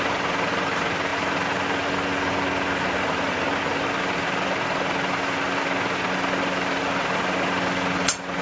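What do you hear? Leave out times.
Montgomery Ward Evergo industrial ceiling fan, model E-3, running steadily at speed 3: a low motor hum with the rush of air from the blades.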